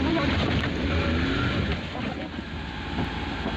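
Small vehicle's engine running steadily while driving along a dirt track, with occasional knocks and rattles from the body, heard from inside the passenger cab.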